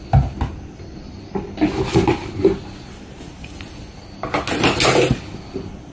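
Handling noises from clear plastic snake tubs and lids: a few light knocks and clatters, then a longer scraping rustle a little after the midpoint.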